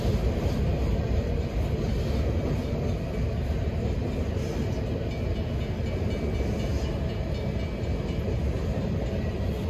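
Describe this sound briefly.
Freight train of covered grain hopper cars rolling past at steady speed: a continuous low rumble of steel wheels on rail.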